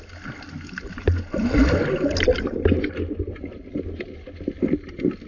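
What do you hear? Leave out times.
Muffled water sloshing and gurgling, heard underwater through an action camera's housing, with a low rumble and many irregular small clicks.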